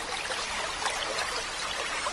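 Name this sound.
running water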